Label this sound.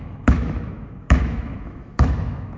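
basketball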